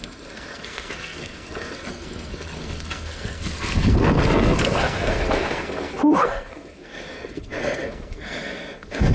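Mountain bike rolling down a dry leaf-covered dirt trail: tyres rushing over leaves and dirt with the bike's mechanical rattle, the noise swelling loudest from about three and a half to five and a half seconds in. A short sharp sound comes about two-thirds of the way through and a brief loud thump near the end.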